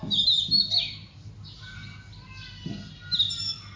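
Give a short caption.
Small birds chirping in short calls, several times over, above a faint steady hiss.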